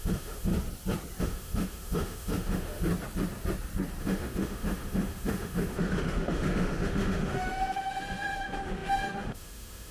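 Steam locomotive hauling a train, its exhaust chuffing at about four beats a second and blurring into a steady hiss. About seven and a half seconds in, the whistle is blown for about two seconds, and then the sound cuts abruptly to a quieter steady rumble inside the carriage.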